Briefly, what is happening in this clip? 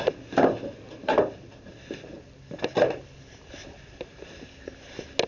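Footsteps crunching over plastic sheeting and dry plant stalks: irregular crunches and crinkles.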